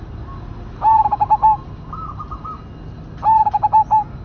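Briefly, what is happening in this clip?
Zebra dove (perkutut) cooing. It opens with a rapid run of about a dozen short coos.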